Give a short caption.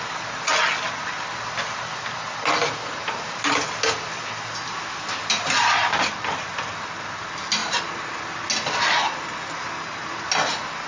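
A metal spoon stirring a cheese sauce in a nonstick frying pan, with irregular clinks and scrapes against the pan over a steady low sizzle.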